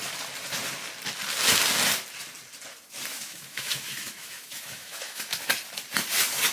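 Plastic packaging crinkling and rustling as a handbag is pulled out of its plastic bag and wrapping. It is loudest in the first two seconds, then settles into scattered small crackles.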